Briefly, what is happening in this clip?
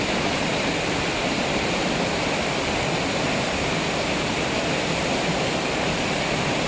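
Waterfall pouring down a rocky cliff into the pool below: a steady, unbroken rush of falling water.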